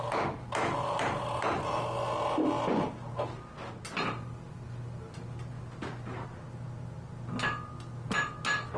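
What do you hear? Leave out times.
Hand hammer striking red-hot iron clamped in a bench vise.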